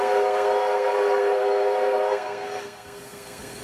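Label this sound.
steam whistle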